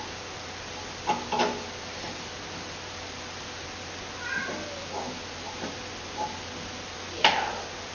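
Rubber ignition-wire boots squeaking and clicking as the wires are pushed into the Marelli distributor cap: a few short, separate squeaks and clicks over quiet room tone.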